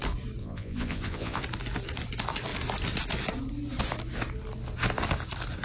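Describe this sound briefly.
Hands squishing and pressing a blob of soft, jiggly slime, making a dense, irregular run of small sticky clicks, pops and crackles.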